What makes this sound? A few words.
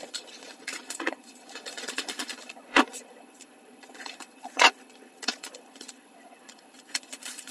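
handling noise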